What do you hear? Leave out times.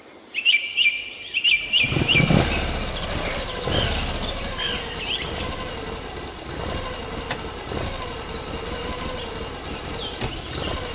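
Birds chirping in quick high bursts.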